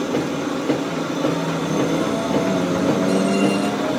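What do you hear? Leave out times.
Metal lathe running with its tool cutting on a steel tractor-trolley axle tube: a steady machine hum that abruptly grows louder and softer in stretches.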